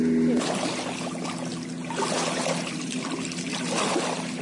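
A steady hum cuts off abruptly about half a second in. Then water pours out and trickles, with small irregular splashes.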